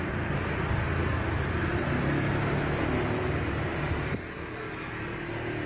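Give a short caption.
Road traffic running past with a vehicle engine's low rumble.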